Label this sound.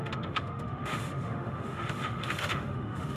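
car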